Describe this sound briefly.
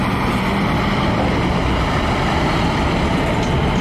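Heavy box trucks with diesel engines running as they drive past, giving a loud, steady engine noise.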